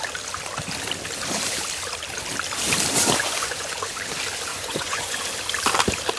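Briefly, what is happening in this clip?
A small shallow creek trickling over rocks, with scattered sharp clicks and knocks through the water's sound.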